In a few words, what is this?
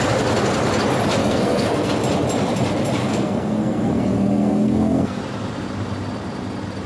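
vehicle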